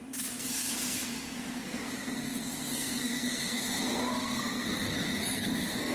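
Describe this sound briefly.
London Underground S stock train pulling away from the platform and gathering speed.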